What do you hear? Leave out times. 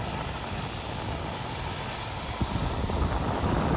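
Boeing 757 freighter's twin jet engines running as the aircraft rolls along the ground.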